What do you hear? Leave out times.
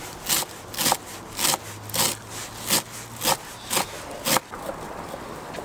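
Kitchen knife chopping fresh dill and parsley on a wooden cutting board.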